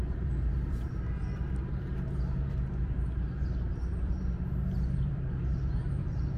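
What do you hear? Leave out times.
Steady low hum of an idling engine or heavy machinery, with outdoor city background.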